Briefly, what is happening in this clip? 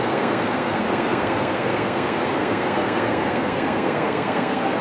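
Fast, muddy river rushing through rocky rapids: a steady, loud rush of water.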